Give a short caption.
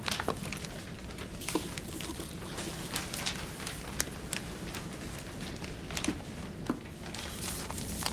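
Paper rustling and crinkling with pencil scratches, as test sheets held on laps are handled and written on. It comes as short, irregular rustles over a quiet room.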